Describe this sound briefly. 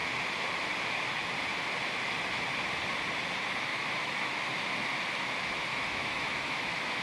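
Shallow upland stream rushing steadily over stones and small cascades, an even hiss of fast-flowing water.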